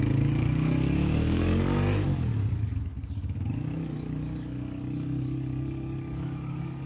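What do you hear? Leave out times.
Honda CG125's air-cooled single-cylinder four-stroke engine cold-started through its stock exhaust.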